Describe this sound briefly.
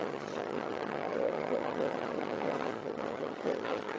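Mitsubishi GTO-VVVF-inverter Toei 5300-series electric train running, heard inside the passenger car: a dense rolling rumble with repeated clacks over the rail joints.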